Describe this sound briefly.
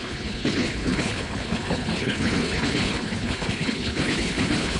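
Trash cars of a Norfolk Southern freight train rolling past at speed: a steady rumble and clatter of steel wheels on the rails, with frequent clicks over the joints.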